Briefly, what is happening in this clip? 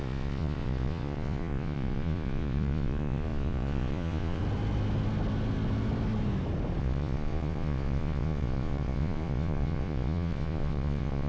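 Bajaj Dominar 400 motorcycle's single-cylinder engine running while riding, over a steady rush of wind and road noise.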